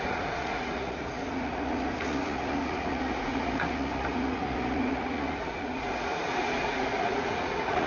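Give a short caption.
JCB tracked excavator's diesel engine and hydraulics running steadily as it digs, with a steady hum.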